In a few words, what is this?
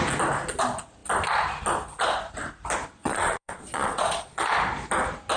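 table tennis ball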